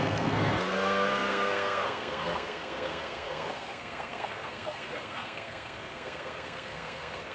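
An engine running steadily, which stops about half a second in. A fainter, steady rushing noise follows and drops in level.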